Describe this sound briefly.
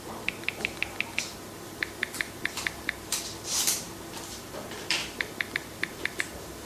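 Samsung Galaxy S21 Ultra's keypad click sounds as a PIN is tapped in on the touchscreen: three quick runs of short, high-pitched ticks, five or six to a run.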